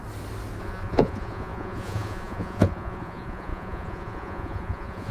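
Two sharp knocks about a second and a half apart, over a steady low hum that starts just after the beginning.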